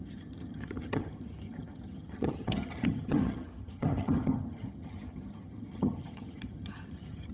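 Light taps, knocks and fingernail clicks of a cardboard iPhone box being handled and set on a table, with the densest, loudest run of knocks a little before halfway.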